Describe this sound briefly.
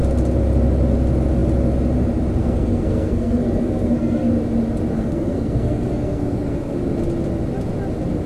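Bus engine and cabin noise heard from inside a moving city bus: a steady low engine drone with held tones.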